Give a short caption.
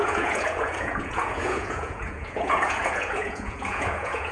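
A person in waders wading through water in a narrow flooded rock tunnel.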